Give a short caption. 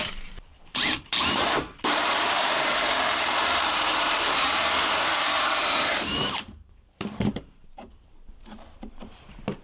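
Knocks and clicks of tools being handled.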